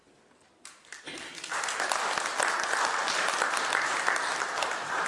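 Audience applauding. It starts about half a second in, quickly swells into steady clapping and eases off near the end.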